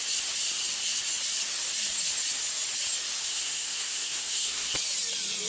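Small angle grinder grinding a weld-filled rust hole flush on the steel of a Mazda MX-5's rear wheel arch: a steady grind that stops near the end.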